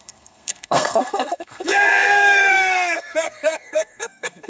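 A man's loud, drawn-out yell of 'Jeee!', held for about a second and dropping in pitch as it ends, with short bursts of laughter after it.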